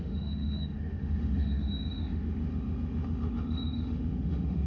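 Jeep Wrangler YJ's engine running steadily at low revs as it crawls over a gravel mound. A thin high squeak comes and goes about three times.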